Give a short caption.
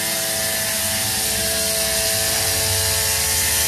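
Small 12 V diaphragm solar water pump (80 W) running with a steady buzzing drone, growing gradually louder.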